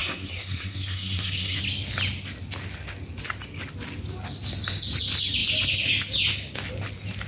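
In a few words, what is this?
bird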